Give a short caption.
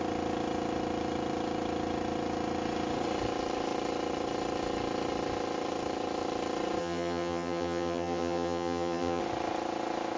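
A motor running steadily with a constant hum.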